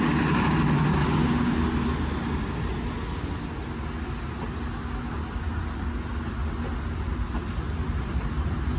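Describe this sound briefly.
Passenger coaches rolling slowly past on the rails during shunting, wheels rumbling with a few sharp clicks.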